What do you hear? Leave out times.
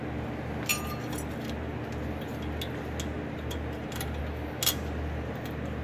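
Scattered sharp metal clinks and taps as brake pad hardware clips are worked onto the front caliper bracket of a 2015 Subaru Legacy with a small tool and gloved fingers. A steady low hum runs beneath.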